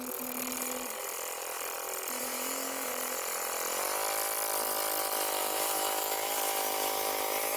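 Single-cylinder diesel engine of an amphibious hand tractor running steadily while it ploughs a flooded, deep-mud paddy field, growing louder toward the end. Its pitch rises about three and a half seconds in, then holds.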